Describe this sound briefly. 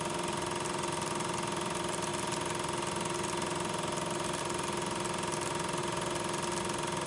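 Regular 8 mm film projector running during the transfer: a steady mechanical whir with a constant hum over hiss, unchanging throughout.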